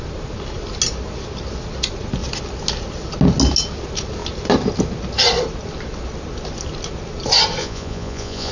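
Spoon and plate clinking in scattered single clicks, with a louder clatter of several knocks about three seconds in as the plate is set down.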